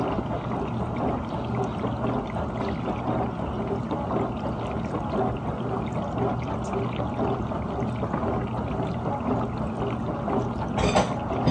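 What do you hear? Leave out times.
GE dishwasher running its cycle: a steady rush of water splashing inside the tub.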